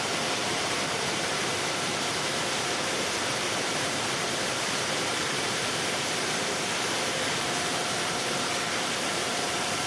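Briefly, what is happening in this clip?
Steady machinery noise of a box-palletizing line: conveyors and a robotic palletizer running, a dense even hiss with faint steady whines.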